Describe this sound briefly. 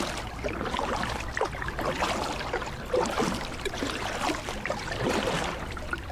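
Canoe paddle dipping and pulling through the river water, with water trickling and gurgling along the hull in irregular splashy bursts.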